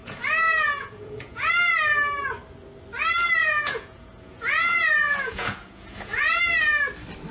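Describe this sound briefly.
Domestic cat meowing over and over, about seventeen drawn-out meows that each rise and fall in pitch.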